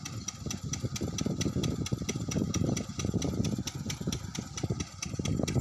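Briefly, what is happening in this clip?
Tubewell pump engine running steadily, with a fast, even ticking rhythm and an irregular low rumble under it.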